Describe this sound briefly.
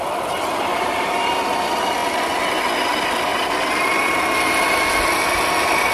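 Brushed electric motor and geared drivetrain of a 1/10-scale RC crawler whining under load as it churns through thick, sticky mud, the whine drifting slowly up and down in pitch with the throttle.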